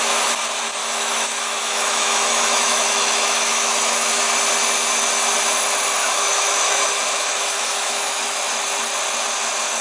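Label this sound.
CNC router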